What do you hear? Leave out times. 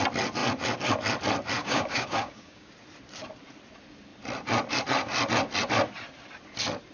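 Hand saw cutting through wood, worked in bouts of quick back-and-forth strokes with short pauses between them.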